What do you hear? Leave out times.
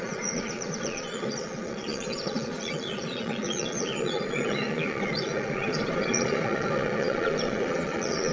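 Dubbed-in railway ambience recording: a steady background rush with frequent birdsong chirps.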